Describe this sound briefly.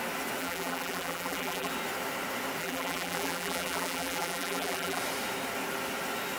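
Okuma Crown 762SBB CNC turning center running with a steady mechanical hum and a few steady tones.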